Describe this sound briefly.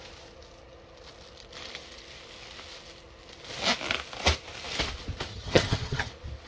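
Rustling and crinkling of bedding and handling noise in two clusters.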